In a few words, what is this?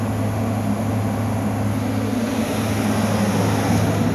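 diesel engine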